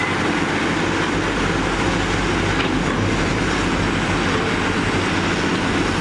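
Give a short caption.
Hitachi hydraulic excavator's diesel engine running steadily under load as it digs soil and loads a dump truck.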